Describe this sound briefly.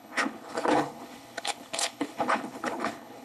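Shipping tape being peeled off the plastic inside a Creality CFS filament box, heard as a series of faint rustles and short clicks.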